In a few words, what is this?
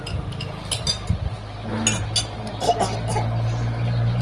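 dishes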